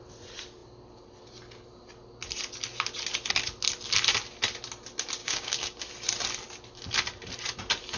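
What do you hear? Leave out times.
Trading cards being handled and slipped into plastic sleeves: scattered light clicks and taps.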